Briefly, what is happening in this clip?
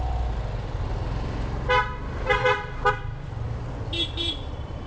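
Motorcycle ride with a steady rumble of engine and wind.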